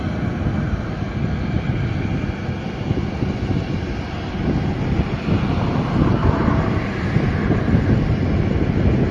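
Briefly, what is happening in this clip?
City traffic at night as picked up by a smartphone's microphone: steady road noise of cars and buses moving past.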